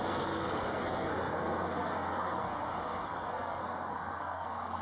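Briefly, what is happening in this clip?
Boeing 737-800's CFM56 jet engines running as the airliner moves along the airfield.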